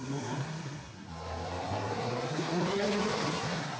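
Twin-engine Honda Civic's engines revving: the revs drop away about a second in, climb steadily for a couple of seconds, then ease off near the end.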